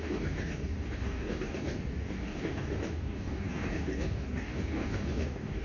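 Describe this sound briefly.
Covered hopper cars of a freight grain train rolling past close by: a steady, loud rumble of steel wheels on rail, with repeated clicks of the wheels over the track.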